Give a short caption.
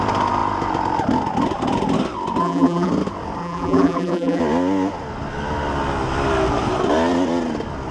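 Yamaha YZ250 two-stroke dirt bike engine ridden hard, its pitch climbing and dropping again and again with the throttle and gear changes.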